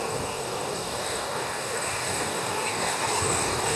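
Radio-controlled model airplane flying in low, its motor and propeller faint at first and growing a little louder as it comes close, with a slight pitch glide in the second half.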